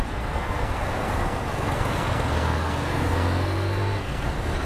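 Honda CG 150 Fan motorcycle's single-cylinder engine running at cruising speed under a steady rush of wind and road noise. The engine note grows louder and climbs a little around the middle as it picks up speed.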